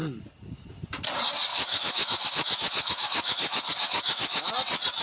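Starter cranking a mobile crane's six-cylinder common-rail diesel that has its injectors lifted out of the cylinder head, so it spins over without firing. After a short loud burst it settles about a second in into a steady, even pulsing with a high whine, then stops suddenly near the end.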